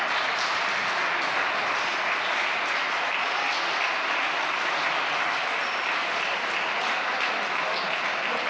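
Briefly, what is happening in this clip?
Crowd of spectators applauding steadily in a gym.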